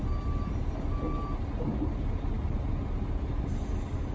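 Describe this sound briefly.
Wheel loader's diesel engine running with a steady low rumble, heard from inside its cab.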